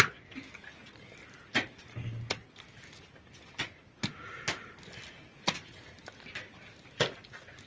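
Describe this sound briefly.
Hands slapping and pressing wet mud into a wooden brick mould.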